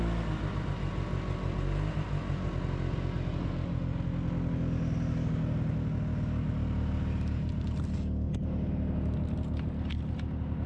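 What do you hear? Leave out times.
Yamaha Bravo snowmobile's two-stroke engine running under way.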